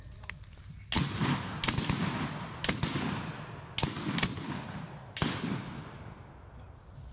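A rapid volley of about six shotgun blasts spread over roughly four seconds, starting about a second in, each trailing off in a long echo: hunters shooting at mallards flying overhead.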